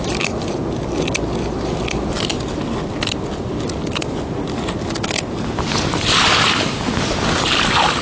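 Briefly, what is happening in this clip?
Scissors snipping the brittle spines off a long-spined sea urchin.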